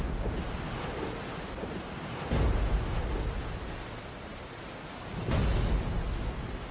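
Storm at sea: a steady rush of wind and churning waves, with three heavy surges of water breaking against a ship's hull, about three seconds apart.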